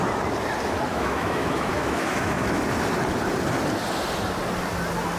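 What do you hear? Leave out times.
Small sea waves breaking and washing up over a sandy beach at the water's edge, a steady churning wash of surf, with faint voices of bathers behind it.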